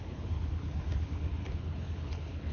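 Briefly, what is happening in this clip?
Outdoor background noise: a steady low rumble with a few faint clicks scattered through it.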